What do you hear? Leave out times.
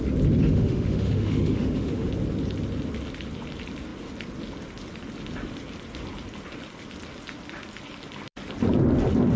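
Steady rain with rolling thunder.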